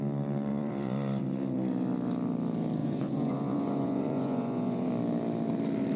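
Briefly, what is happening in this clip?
Small single-cylinder engines of several 110 cc racing motorcycles running hard, their buzzing pitch rising and falling again and again as the bikes accelerate, shift and pass.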